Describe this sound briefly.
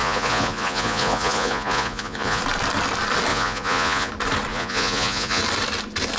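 Saltine crackers being crushed to a powder inside a sealed plastic Ziploc bag: the bag crinkles steadily and the crackers crunch, with many short sharp crunches.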